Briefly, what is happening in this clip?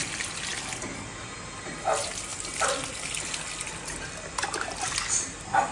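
Water poured from a plastic mug onto potted plants, splashing over leaves and soil.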